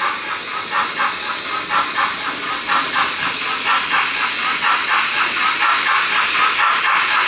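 Sound decoder of an OO gauge model steam locomotive (DCC sound) playing a steady steam chuff, about four beats a second, as the engine runs with a train of wagons. The chuffs get louder in the second half.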